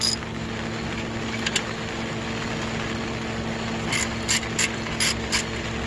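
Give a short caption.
Socket ratchet clicking as a 10 mm bolt on a truck alternator's mounting bracket is worked: a few separate clicks.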